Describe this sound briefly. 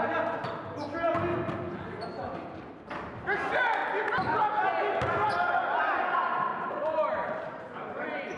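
A basketball bouncing on a gym floor during play, with voices in the background, in a large echoing hall.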